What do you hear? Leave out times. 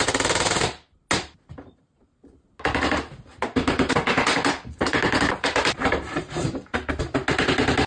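Clear plastic film pulled off a roll and stretched over a panel, in several loud bursts of rapid crackling rasp, with scattered knocks of handling between them.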